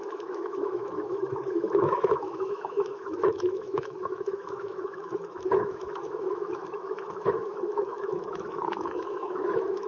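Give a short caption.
Muffled underwater sound picked up by a camera in a waterproof housing: a steady low drone with scattered clicks and crackles.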